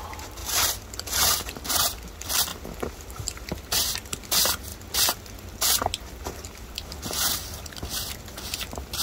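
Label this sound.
broom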